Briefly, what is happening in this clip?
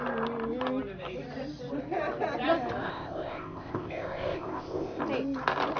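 A young child's voice in long, drawn-out sounds without clear words, in three stretches, with broken speech-like voicing between them.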